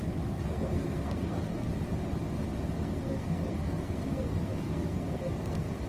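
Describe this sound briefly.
Steady low background rumble, with a few faint scratchy ticks from a flat scalpel blade paring down a thick foot callus.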